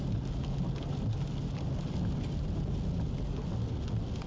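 Heavy rain mixed with hail hitting the car's roof and windshield: a dense steady hiss with many scattered sharp ticks, over the car's low steady running hum.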